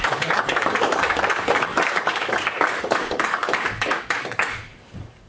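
A small audience applauding, dense clapping that dies away about four and a half seconds in.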